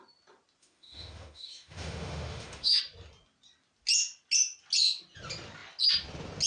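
A flock of budgerigars chirping: a string of short, sharp, high calls, loudest and thickest in the second half, over the rustle and flutter of wings as birds take off near the end.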